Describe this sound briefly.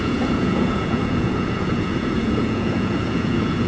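Intermodal freight train's container wagons rolling past at speed close by.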